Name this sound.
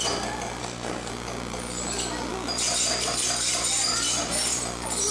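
crowd chatter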